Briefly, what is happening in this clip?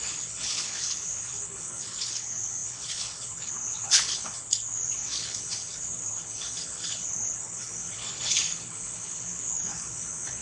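Steady high-pitched drone of forest insects, with scattered light clicks and rustles.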